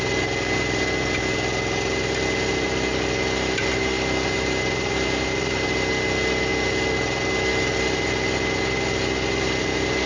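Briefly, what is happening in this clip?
An engine idling steadily, a constant drone with a thin steady whine above it.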